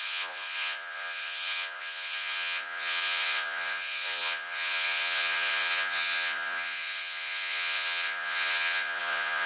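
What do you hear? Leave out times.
Wood lathe running with a steady whine while a hand-held chisel cuts the spinning wooden cup blank. The cutting hiss breaks off briefly many times as the tool is eased on and off the wood.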